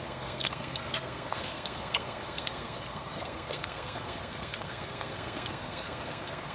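Scattered light clicks and taps of spoons at a shared plate as people eat, over a steady outdoor hiss.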